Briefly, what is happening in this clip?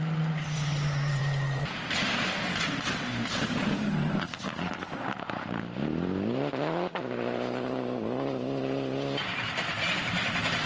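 Rally cars passing one after another at racing speed, among them an Audi Quattro, a Mitsubishi Lancer Evolution and an early BMW 3 Series. Each engine revs hard and rises and falls in pitch through gear changes and lifts, with tyres scrabbling and sliding on gravel and tarmac.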